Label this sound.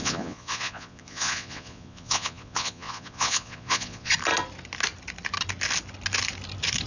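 knife cutting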